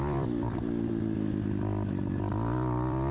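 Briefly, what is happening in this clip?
Pit bike's single-cylinder four-stroke engine under riding, revving up and falling back several times as the throttle is opened and closed.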